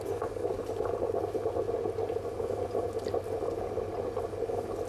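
Large stainless steel pot of salted pasta water with penne at a steady rolling boil, bubbling evenly under a glass bowl set over it as a bain-marie, with a few faint clicks.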